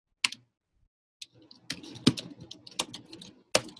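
Typing on a computer keyboard: a few separate key presses, then a quick, irregular run of keystrokes from about one and a half seconds in.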